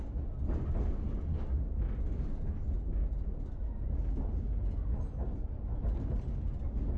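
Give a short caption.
Tram running along its tracks, heard from inside the car.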